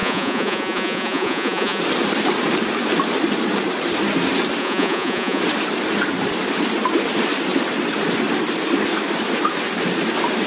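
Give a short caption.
Steady rushing water ambience, an even hiss with no breaks or changes.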